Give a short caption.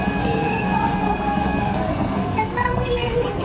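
Stepper motors of a homemade CNC milling machine whining as the axes move, several steady tones together.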